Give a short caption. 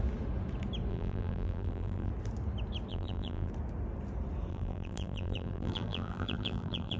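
Domestic ducklings peeping.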